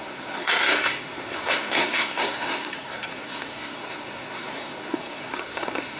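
Handling noise as the camera is moved and set on its stand: a sharp knock about a second in, a few lighter knocks and scrapes over the next two seconds, then faint scattered ticks.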